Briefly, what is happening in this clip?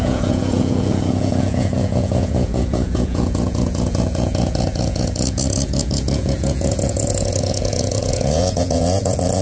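A vehicle engine running loudly with a low exhaust note.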